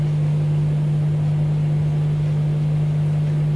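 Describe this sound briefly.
Steady low electrical hum with fainter overtones and a light hiss, unchanging throughout.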